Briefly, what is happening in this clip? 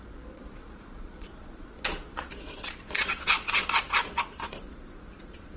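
Plastic bulb-holder parts and small hand tools being handled on a tabletop: scattered clicks and light clatter.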